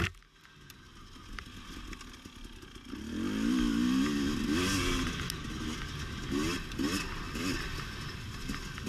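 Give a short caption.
2017 KTM 250 XC-W two-stroke engine revving up and down under racing throttle off-road.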